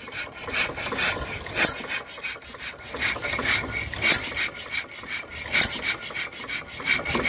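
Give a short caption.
Antique vertical single-cylinder stationary gas engine running, making a fast, uneven clatter of mechanical clicks with sharper, louder bangs at irregular intervals.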